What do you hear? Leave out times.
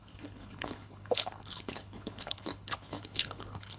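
Close-miked chewing and crunching of a hand-eaten meal of fried tilapia and vegetables.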